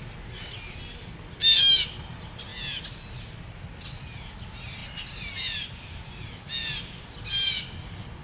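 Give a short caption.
Blue jays calling.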